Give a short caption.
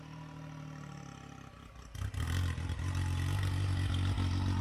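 2017 Can-Am Maverick X3's turbocharged three-cylinder engine, fitted with a KMS big turbo, running at low revs as the car is driven down and off a trailer ramp.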